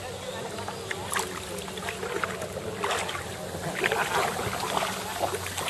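Kayak paddle strokes in the water: short, irregular splashes and drips, over a faint steady low hum.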